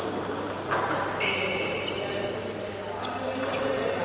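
Table tennis ball clicks in a reverberant hall, one about a second in and another just past three seconds, with short high steady tones, over faint background voices.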